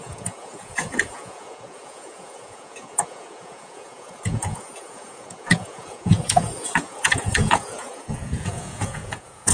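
Irregular sharp clicks and knocks, some with a dull thud beneath them, bunched most closely from about four and a half to seven and a half seconds in.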